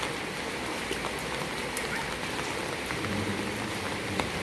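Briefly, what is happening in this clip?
Heavy rain falling steadily on a flooded paved lane and its puddles: an even hiss with scattered sharp drop ticks.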